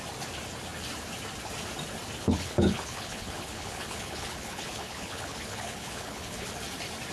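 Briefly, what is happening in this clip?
Steady trickling water.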